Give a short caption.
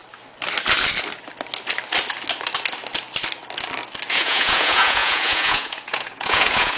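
Brown kraft packing paper crumpling and crinkling as it is pulled and handled out of a cardboard shipping box. The crinkling comes in irregular bursts.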